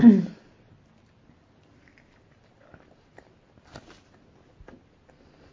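A person biting into and chewing a cheeseburger, mouth closed: faint, irregular small clicks and smacks. A brief voiced hum comes just at the start.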